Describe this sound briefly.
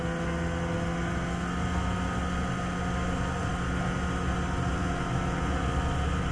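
Arctic Cat ZR 6000 RR snowmobile's two-stroke 600 twin running at a steady cruising speed along a trail.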